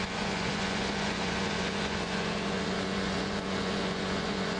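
Powered parachute's engine and propeller running steadily in level flight, a constant tone with a rush of noise over it.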